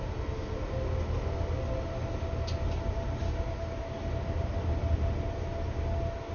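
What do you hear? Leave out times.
Seibu 2000 series electric train running on the track.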